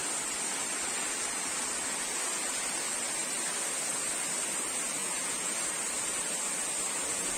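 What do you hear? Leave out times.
Heavy rain pouring onto waterlogged grass and bare earth: a steady, dense hiss of drops on standing water.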